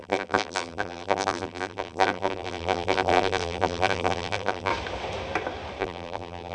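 Rapid clattering footsteps of several people running on hard ground and gravel, thinning out and fading toward the end, over a faint held tone.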